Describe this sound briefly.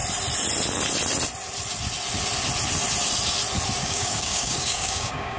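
A handheld rotary tool whines against a mahogany vase turning on a wood lathe.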